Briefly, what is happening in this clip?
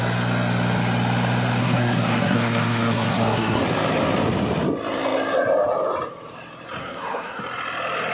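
Mahindra 265 DI tractor's three-cylinder diesel engine working under load as it pulls a fully loaded soil trolley.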